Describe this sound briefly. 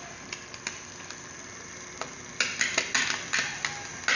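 Egg sizzling in a nonstick frying pan while a metal spoon scrapes and taps against the pan.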